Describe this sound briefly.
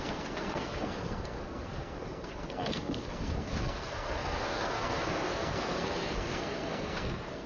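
Wind buffeting the microphone over choppy sea, with waves washing around the kayak and a few light clicks.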